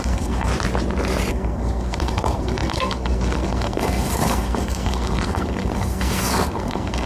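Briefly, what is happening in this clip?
Hands crushing and squeezing dyed gym chalk blocks in loose holi powder: irregular dry crunches and crackles as the chalk crumbles, with a few softer, longer presses of packed powder, over a faint steady low hum.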